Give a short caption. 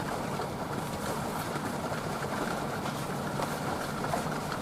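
Steady low hum and hiss of kitchen background noise, with a few faint crinkles from a plastic retort pouch of tomato sauce being squeezed out with chopsticks.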